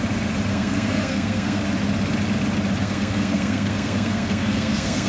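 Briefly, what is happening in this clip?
Vögele asphalt paver's diesel engine running steadily at close range while it lays the bitumen course.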